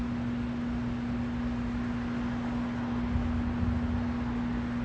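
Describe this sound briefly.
Steady hum, a single unwavering tone over a faint low rumble: the background noise of the room between spoken words.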